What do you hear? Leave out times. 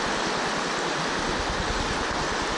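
Steady rush of river water running over rocks.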